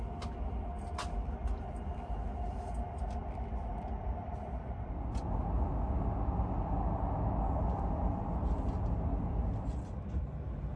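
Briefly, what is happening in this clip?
CRH2E high-speed electric multiple unit running, heard from inside the sleeper berth as a steady low rumble.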